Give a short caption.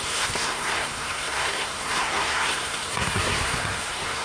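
Honeybees buzzing.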